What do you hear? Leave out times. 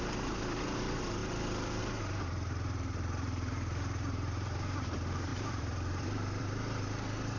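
A vehicle engine running continuously close to the microphone, its pitch stepping up and down as the throttle changes.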